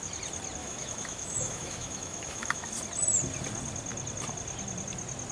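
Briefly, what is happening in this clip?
Steady high-pitched insect drone in forest.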